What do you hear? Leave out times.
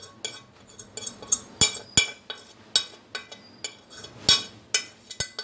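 A metal fork scraping and tapping against a china plate as ground turmeric is knocked off into a metal pot.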